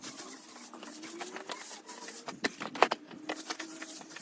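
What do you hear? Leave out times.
Straw broom sweeping concrete steps: faint, scratchy strokes with scattered knocks.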